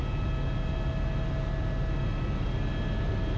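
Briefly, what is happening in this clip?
Helicopter in steady flight: a constant low drone of rotor and engine with a steady whine over it.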